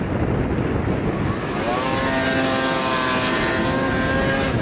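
Snowmobile engine running hard through deep powder. A rough rumble at first, then about two seconds in it revs up to a high, steady whine that cuts off near the end.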